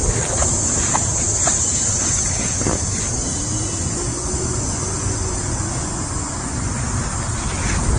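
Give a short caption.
Summer outdoor ambience: a steady high-pitched insect drone, with wind rumbling on the microphone and a few soft steps on grass.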